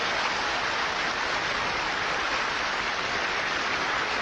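A large audience of delegates applauding with dense, steady clapping.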